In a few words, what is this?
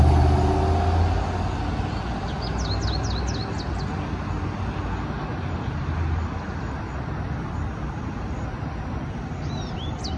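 traffic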